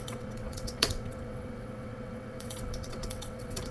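Computer keyboard keystrokes, scattered and in short clusters with a louder single click about a second in, over a faint steady electrical hum.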